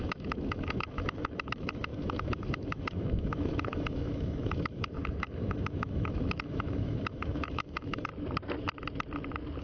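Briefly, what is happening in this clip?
Mountain bike running fast down a dirt single track: a rapid, irregular clatter of the action camera banging on its chest mount over a steady rush of tyres on dirt.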